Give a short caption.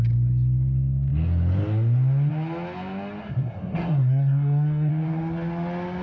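Fiat Punto 75 ELX's four-cylinder petrol engine running with no mufflers, heard from inside the cabin. It is loud, climbing in pitch under acceleration and dropping back several times as gears are changed.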